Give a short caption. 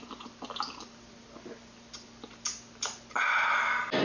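Coffee sipped from a ceramic mug.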